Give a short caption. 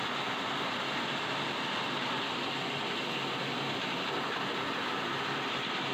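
An old stationary engine and the flat-belt-driven band sawmill it powers, running steadily.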